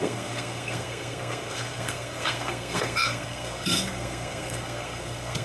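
Metal fork scraping and clicking on a ceramic plate while cutting through a breaded veal schnitzel: a few faint scrapes around the middle and one sharper clink about three and a half seconds in.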